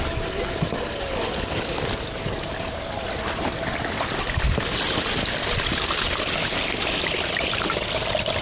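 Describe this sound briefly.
Water trickling and splashing down the small rock cascades of a garden pond stream, fed by a solar-powered pump.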